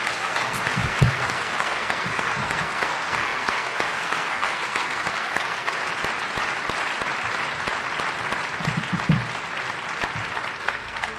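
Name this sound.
applause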